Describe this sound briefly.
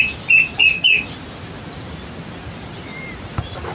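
Baby poultry peeping, from Sablepoot bantam chicks and an Indian Runner duckling: quick runs of four or five short, soft peeps, with a thinner, higher peep or two in between.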